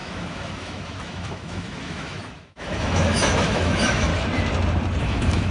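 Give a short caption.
Railway freight wagons rolling over the track right above the microphone, a steady heavy rumble with wheels clattering over the rails.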